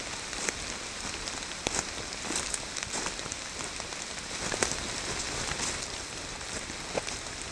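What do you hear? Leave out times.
Steady moderate rain falling through the forest, a constant hiss with many scattered sharp ticks of drops.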